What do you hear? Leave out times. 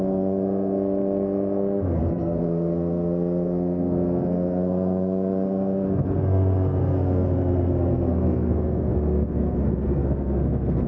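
2019 Yamaha MT-09's three-cylinder engine through an Akrapovic carbon full-system exhaust with no dB killer, under way. It revs up.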